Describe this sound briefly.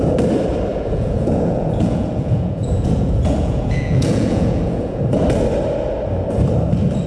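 Squash rally: the ball cracks off rackets and thuds against the court walls again and again, with short high squeaks of court shoes on the wooden floor between the hits.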